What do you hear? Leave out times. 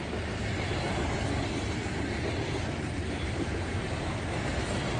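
Loaded coal hopper cars of a freight train rolling past close by, their steel wheels running over the rails in a loud, steady rumble.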